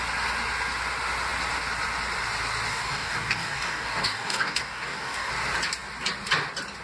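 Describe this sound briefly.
Komatsu crawler bulldozer's diesel engine running steadily under load as it drives up onto a lowboy trailer, with irregular clanks and knocks from its steel tracks on the steel ramp and deck.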